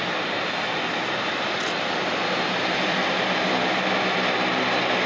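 Twin Pratt & Whitney PW150A turboprops of a Bombardier Dash 8 Q400 running at taxi power, a steady propeller drone under a dense hiss, growing slowly louder.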